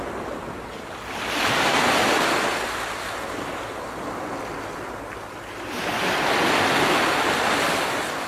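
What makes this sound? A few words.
ocean waves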